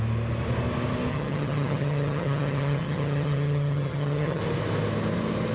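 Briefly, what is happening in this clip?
Heavy diesel construction machinery running: the engines of a crawler crane and hydraulic excavators working, their note rising and falling with load.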